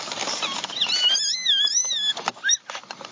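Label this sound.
dog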